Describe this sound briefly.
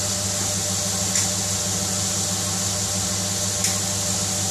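Curry sauce bubbling in a metal pan over a steady hum and hiss.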